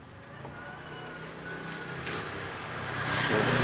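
A motor vehicle's engine passing nearby, a low hum that grows steadily louder toward the end.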